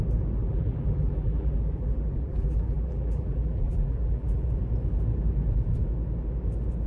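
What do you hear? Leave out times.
A car driving along a road: a steady low rumble of engine and tyre noise.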